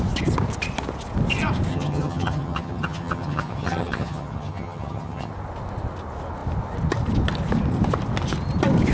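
Between points on an outdoor hard tennis court: footsteps and scattered sharp knocks of tennis balls and shoes on the court surface, with indistinct voices.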